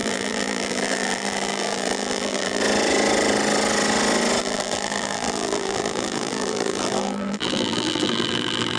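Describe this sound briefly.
A turning tool cutting a freshly dug, wet sassafras root spinning on a wood lathe: a loud, rough scraping that comes and goes as the tool bites into the uneven root.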